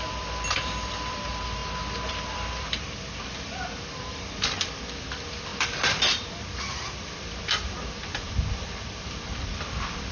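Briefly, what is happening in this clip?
Scattered clicks and knocks of plastic and metal printer parts being handled and pressed into place as an opened HP LaserJet 1010 laser printer's top cover and scanner assembly are fitted back on, over a faint steady tone.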